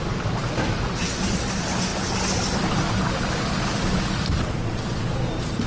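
Battered snacks frying in a wide pan of hot oil, sizzling steadily over a low steady hum, with a couple of light knocks.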